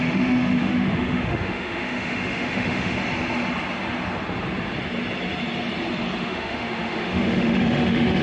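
Red double-deck regional train passing through the station at speed without stopping, a steady rumble of wheels on rail with a low hum. It gets louder again near the end as the locomotive at the rear goes by.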